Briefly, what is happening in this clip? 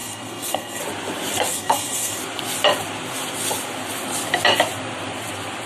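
Hands pressing and working a stiff jaggery dough on a cut-glass plate: soft rubbing with scattered sharp clinks and knocks of the glass plate.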